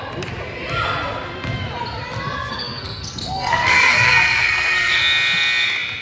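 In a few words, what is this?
scoreboard horn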